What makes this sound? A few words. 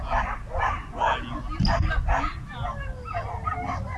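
dog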